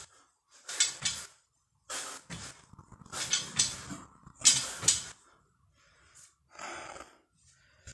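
Heavy, forceful breathing of a man straining through barbell squats: sharp breaths, often in quick pairs, packed closely through the first half, then a few softer breaths near the end.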